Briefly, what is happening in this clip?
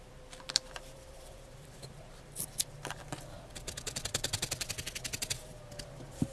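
Felting needle stabbing into a wool-felt cat head, in quick runs of soft ticks with pauses between.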